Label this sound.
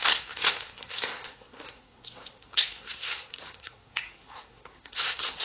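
plastic wrapper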